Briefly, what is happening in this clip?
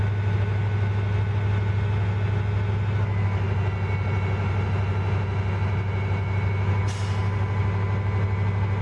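Caterpillar 3208 turbo diesel V8 engine running steadily, with higher whining tones above it that shift in pitch a couple of times.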